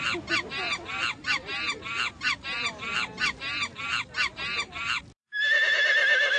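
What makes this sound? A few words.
animals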